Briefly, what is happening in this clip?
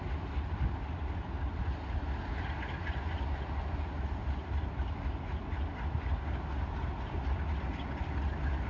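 Several Alco diesel locomotives running as they haul a freight train slowly past: a steady deep engine rumble.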